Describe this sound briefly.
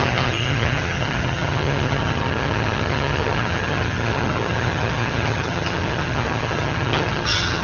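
Diesel engines of a Doosan DX55W wheeled excavator and a loaded dump truck running steadily, with a deep hum, while the excavator works.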